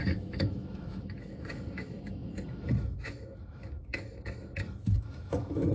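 Sharp, irregular clicks and small knocks from the plastic mounting nut of a counter-mounted soap dispenser being tightened from under the sink, plus the handling around it. The clicks come quickly at first, then thin out to a few louder knocks.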